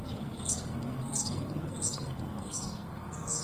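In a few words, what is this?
songbird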